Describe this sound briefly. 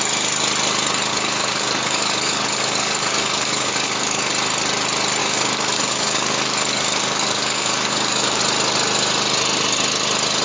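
Gas-engine pressure washer running steadily.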